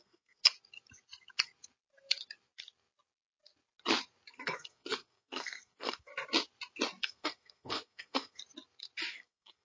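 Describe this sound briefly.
Close-up mouth sounds of a person eating roast chicken and rice by hand: wet chewing and smacking with crunchy bites, in irregular clusters with short pauses between.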